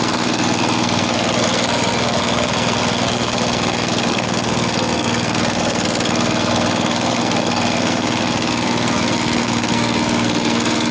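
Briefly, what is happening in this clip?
Victa Ambassador lawn mower's four-stroke Kirby-Lauson engine running steadily.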